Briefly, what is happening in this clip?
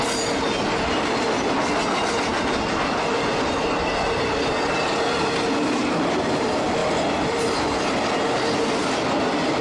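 Double-stack container freight train passing close by at speed: a loud, steady rolling rumble and rattle of wheels on rail and well cars, with a steady tone running through it.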